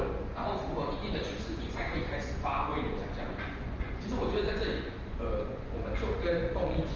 Nou Gallery - Artists forum
Art critic is to express their views, Sony Pcm d50+ Soundman OKM II
21 July, 16:15